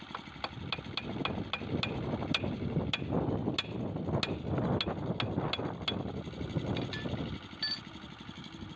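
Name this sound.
arc welding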